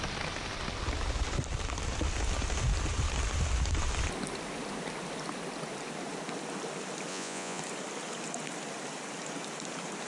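Steady rain falling on the river and the surrounding trees: an even hiss with scattered close drops ticking. A low rumble under it stops about four seconds in, and the rain carries on softer and even.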